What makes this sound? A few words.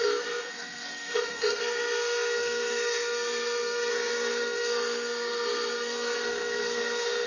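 router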